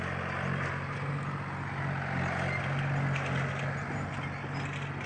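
Tractor engine running steadily while driving a front-mounted reaper binder through a standing grain crop, its hum mixed with the noisy clatter of the working binder and a few sharp ticks about halfway through.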